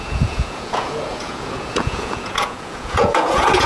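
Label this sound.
tractor engine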